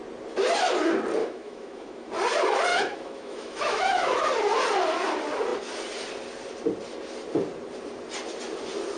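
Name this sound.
zipper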